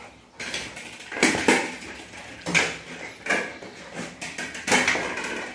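A puppy's plastic ball knocking and bouncing on a tiled floor as the puppy noses it along, several separate knocks ringing in a bare room, loudest about one and a half seconds in.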